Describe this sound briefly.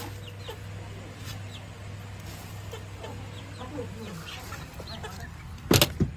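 Chickens and chicks calling softly now and then over a steady low hum.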